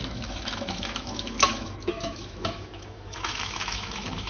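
Boiled pasta and its cooking water poured from a steel pot into a plastic colander in a steel sink: steady splashing of running water, with a few sharp knocks in the middle as the pot is tipped.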